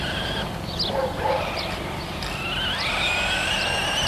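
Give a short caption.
WLtoys L959 RC buggy's electric motor whining, rising and falling in pitch in repeated bursts as the throttle is worked, with scattered clicks.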